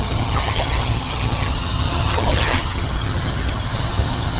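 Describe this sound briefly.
A hooked largemouth bass splashing at the water's surface in three bursts as it is reeled in, over a steady low rumble of wind on the microphone.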